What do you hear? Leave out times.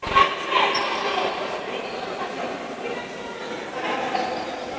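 Indistinct voices of players and people courtside echoing in a basketball gym during a stoppage in play.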